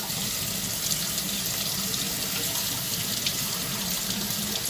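Kitchen tap running steadily into a sink, the stream splashing over a whole fish as it is rinsed and cleaned under it.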